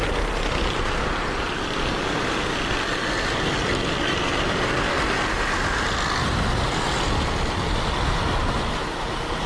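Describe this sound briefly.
Busy city street traffic: the steady rumble of cars, buses and trucks running and passing close by.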